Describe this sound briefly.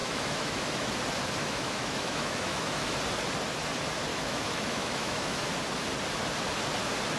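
Waterfall pouring over rock ledges: a steady, unbroken rush of falling white water, loud and even throughout.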